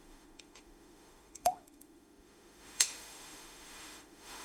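A spoonful of cooking oil drops into water in a glass bowl with a single small plop, and about three seconds in a metal spoon clinks sharply once against glass.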